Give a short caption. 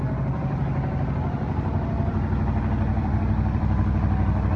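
Engine noise: a steady low drone of running motors, holding level with no clear rise or fall.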